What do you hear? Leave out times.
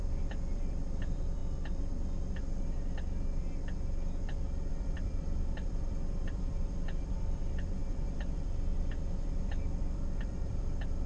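A car's flasher relay ticking steadily and evenly inside the cabin of a stopped vehicle, over the steady low rumble of its engine.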